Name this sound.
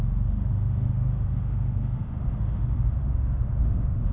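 motorcycle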